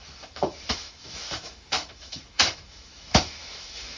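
Handling noise of objects being moved around: about six short knocks and clicks at irregular intervals, the sharpest about three and a half seconds in.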